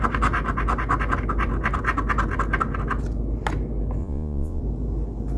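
Scratch-off lottery ticket being scratched in quick, rapid strokes that stop about three seconds in, followed by a single sharp click.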